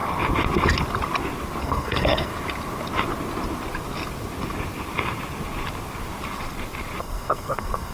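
Scattered light clicks and scrapes from hands and gear handling a freshly caught leopard shark on the rocks, over a steady background hiss.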